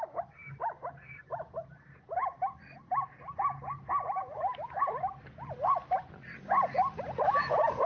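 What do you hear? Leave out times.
Zebra calling.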